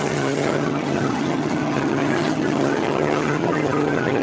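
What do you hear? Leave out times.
Dirt late model race cars' V8 engines running hard around a dirt oval, their pitch wavering up and down as the cars come off the throttle and back on through the turns.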